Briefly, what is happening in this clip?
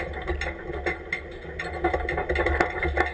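Off-road 4x4 truck's engine running at low speed, with a continuous rattling clatter from the truck and its tyres crawling over sand and gravel. Heard from a camera mounted low on the outside of the truck beside a front wheel.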